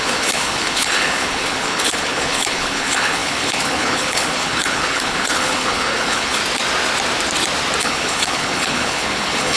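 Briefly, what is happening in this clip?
Swiss Army pocket knife cutting into wood.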